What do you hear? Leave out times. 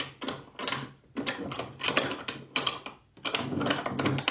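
Steel guide rods and threaded screw of a woodworking bench vise being pushed and wiggled through tight holes in a wooden table apron: irregular knocks and wood-on-metal rubbing and scraping, the screw binding in its hole.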